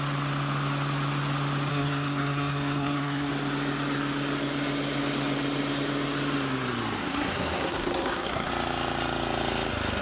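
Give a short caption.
Kawasaki FJ180V single-cylinder engine of an Exmark 30-inch commercial walk-behind mower running with the blade engaged.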